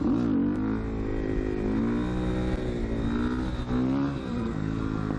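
KTM 450 supermoto's single-cylinder four-stroke engine under way, revving up and easing off several times so its pitch rises and falls, over steady wind rush.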